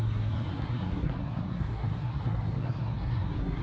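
Steady, loud low drone of a boat's engine running.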